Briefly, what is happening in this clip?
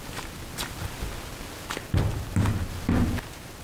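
Irregular taps, clicks and knocks of handmade-candy work at a bench.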